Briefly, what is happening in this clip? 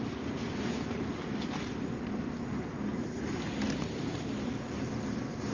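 A large truck engine running steadily with a deep, constant drone.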